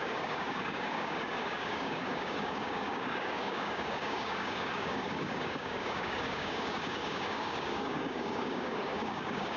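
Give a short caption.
Passenger trains going by at speed, a steady rush of wheels on rails.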